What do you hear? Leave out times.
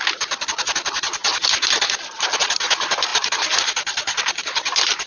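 Aerosol spray paint can hissing in two long bursts as paint is sprayed, each starting with a sharp spit.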